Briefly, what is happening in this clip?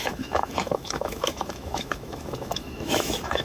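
Foil pouch of a freeze-dried outdoor meal crinkling as fingers work its resealable zip seal along the top: a string of irregular small clicks and crackles.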